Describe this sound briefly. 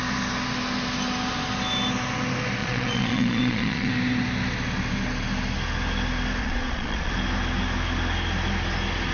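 Alishan Forest Railway DL-50 diesel locomotive running at close range with a steady engine drone.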